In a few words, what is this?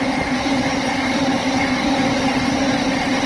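freight train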